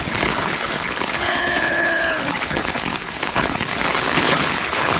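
Heavy rain: a dense, steady patter of drops with many sharp individual ticks, hitting wet pavement and an umbrella close over the microphone.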